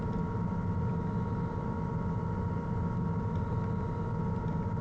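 Steady electrical or machine hum with several fixed tones over a low rumble, and a few faint mouse clicks.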